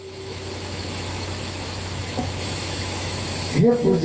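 A steady hiss of background noise, building up over the first half-second and then holding level, with a man's voice starting again just before the end.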